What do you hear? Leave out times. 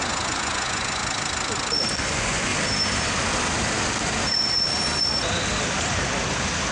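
Busy street ambience.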